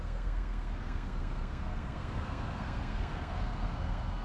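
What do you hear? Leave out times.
Steady road traffic noise of a busy city avenue, vehicles running past continuously with a low rumble.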